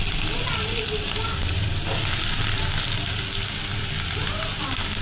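Chopped onion sizzling as it fries in hot oil and butter in a metal kadai, a steady hiss with a few sharp clicks over it.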